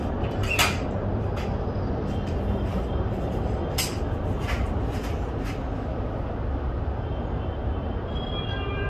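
One sharp crack about half a second in: a shot from a .177 Precihole NX 200 nitro-piston air rifle at a bottle cap target, which it hits. A few fainter clicks follow a few seconds later over a steady low outdoor rumble.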